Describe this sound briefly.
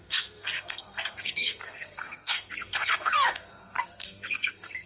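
A budgerigar and a blue-and-gold macaw chattering at each other: an unbroken stream of short chirps and squawks.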